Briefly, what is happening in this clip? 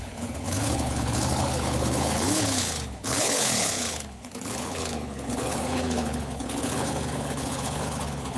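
The 283 cubic-inch small-block V8 of a 1957 Corvette drag car at the starting line: it is blipped up and down several times and, between the blips, held at a steady speed for long stretches before launch.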